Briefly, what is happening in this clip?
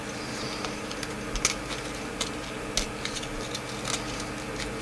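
Knife blade whittling a thin wooden stick into a fork: faint, irregular small clicks and short scraping strokes as shavings come off, over a steady low electrical hum.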